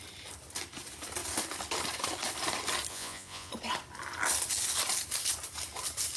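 Small cardboard gift box and its ribbon being handled and picked at to open it: irregular rustling, scraping and rubbing with light taps, in several bursts.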